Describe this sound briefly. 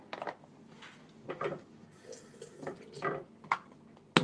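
Toothbrush, toothpaste tube and other small plastic items being handled, picked up and set down.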